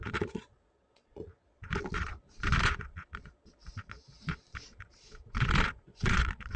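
Handling noise from a webcam being adjusted and tightened on its mount: a series of irregular knocks, bumps and scrapes with short quiet gaps between them.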